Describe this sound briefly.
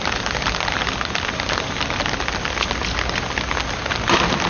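Steady patter of rain.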